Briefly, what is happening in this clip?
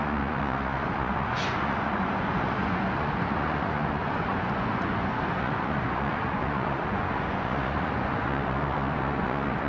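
Steady wash of dense freeway traffic noise.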